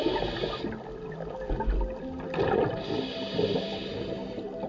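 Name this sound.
scuba bubbles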